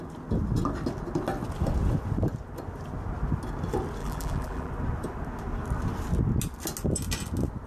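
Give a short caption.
Small metal clicks, clinks and scrapes as a screwdriver and the turntable motor are handled against the microwave's sheet-metal cavity, over a low rumble.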